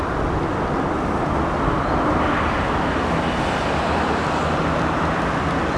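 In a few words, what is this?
wind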